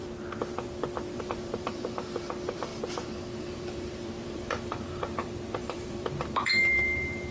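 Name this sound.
laptop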